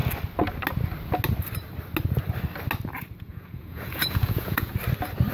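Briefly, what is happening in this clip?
Knife blade chopping and hacking into a tree trunk's bark in a quick, uneven run of sharp knocks.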